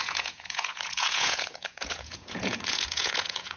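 Plastic sweets bag, a Haribo Goldbären packet, crinkling and crackling as hands handle it.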